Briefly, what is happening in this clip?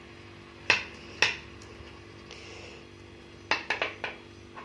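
Metal knitting needles clicking as a row of stitches is knitted: scattered short sharp clicks.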